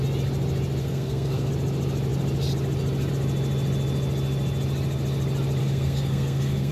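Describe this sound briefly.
Helicopter engine and rotors droning steadily in flight, heard from inside the cabin as a loud, even low hum.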